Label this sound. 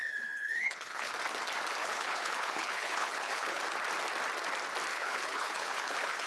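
applause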